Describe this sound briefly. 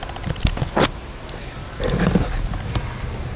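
Handling noise from a handheld camera being turned and carried.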